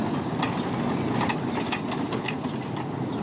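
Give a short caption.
A 15-inch gauge miniature steam train, the locomotive and its passenger coaches, rolls slowly past with a steady rumble. Its wheels click repeatedly over the rail joints as the coaches go by.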